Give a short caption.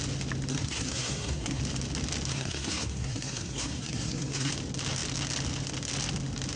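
Heavy rain drumming on a car's roof and windshield, heard from inside the cabin while driving.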